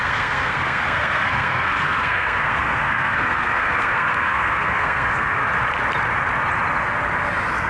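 Steady outdoor ambience over open fields: an even, unbroken hiss-like background in the middle range, with a few faint ticks.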